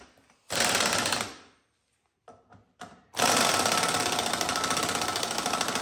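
Pneumatic impact wrench hammering steadily, starting about three seconds in, as it drives the BeadBuster bead breaker's bolt to push an ATV tire's bead off the rim. A brief rush of noise about half a second in and a few faint clicks come before it.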